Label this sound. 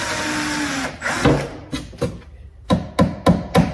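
drill and hammer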